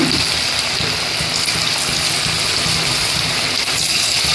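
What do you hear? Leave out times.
Batter-coated cauliflower pieces deep-frying in a kadai of hot oil: a steady sizzle with fine crackling pops, starting abruptly as the batch goes in.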